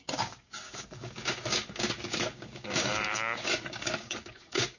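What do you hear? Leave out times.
Hands rummaging through plastic tubs of small metal hardware: irregular knocks and rattles of plastic containers and lids, with clinking bolts and parts.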